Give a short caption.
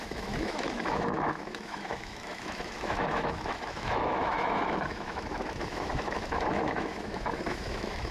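Wind buffeting the camera microphone over the rumble and rattle of a mountain bike rolling downhill on a rough dirt trail, with louder gusts now and then.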